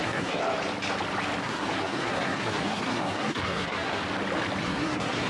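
Water churning and sloshing as a killer whale swims fast through its pool, under wind buffeting the microphone, with a steady low hum underneath.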